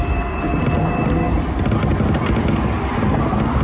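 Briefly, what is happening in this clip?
Hong Kong seventh-generation tram running along street track, heard from on board: a steady rumble of steel wheels on the rails under the car, with faint high whining tones that come and go from its AC drive.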